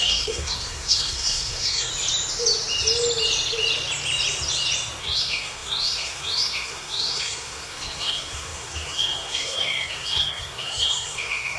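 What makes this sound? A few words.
birds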